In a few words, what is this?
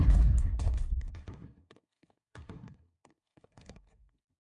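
knocks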